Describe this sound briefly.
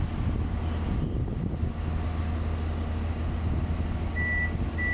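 Komatsu PC200-8 crawler excavator's diesel engine running steadily as it tracks backward down a truck's loading ramps.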